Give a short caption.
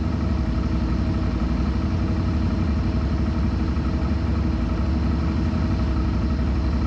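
ATV engine idling steadily, its note and loudness unchanging.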